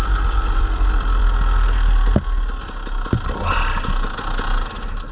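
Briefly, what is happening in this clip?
Motocross bike engine running under steady throttle, heard from on the bike.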